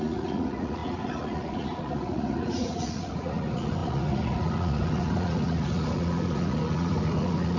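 Steady low drone of running machinery, an engine-like hum that grows louder about three and a half seconds in.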